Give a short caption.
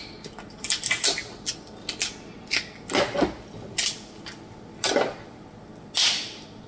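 Cooked snow crab legs being snapped apart by hand: a dozen or so irregular, sharp cracks and crunches of shell.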